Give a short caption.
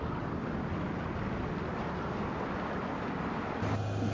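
Steady rushing underwater ocean ambience.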